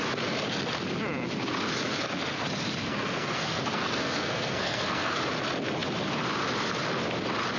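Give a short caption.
Steady wind buffeting the camera microphone on a sailboat under way, mixed with the rush of the sea along the hull.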